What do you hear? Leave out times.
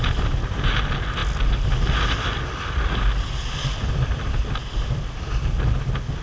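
Wind buffeting the GoPro's microphone over the rush of water along a sailboat's hull as it sails heeled; the water noise swells and falls in irregular surges.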